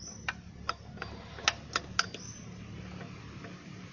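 Light metallic clicks and taps of a brake pad and its pin being worked loose by hand from a Yamaha R15's rear disc brake caliper: about six sharp ticks in the first two and a half seconds, then only faint ones.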